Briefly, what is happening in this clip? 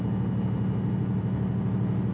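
MAN Lions City A20 EEV city bus's diesel engine idling steadily as the bus stands at a stop.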